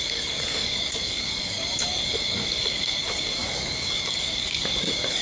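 Night insects keeping up a steady chorus of high-pitched trilling tones, with a few sharp clicks here and there.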